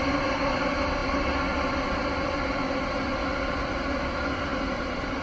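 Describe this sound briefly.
Eerie horror-soundtrack drone: a steady layer of held tones that eases slightly in loudness.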